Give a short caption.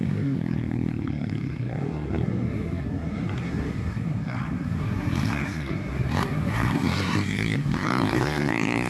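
Motocross bikes' engines running hard as the bikes race past on the dirt track, rising and falling in pitch as the riders work the throttle, with one bike after another coming through.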